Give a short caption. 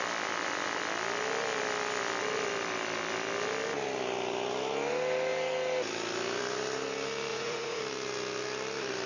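Small engine driving a rice threshing machine, running steadily under load.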